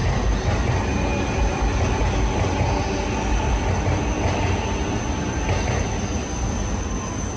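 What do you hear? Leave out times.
A JR East E531 series electric train runs slowly along the platform as it pulls into the station, its wheels giving a loud, steady rumble.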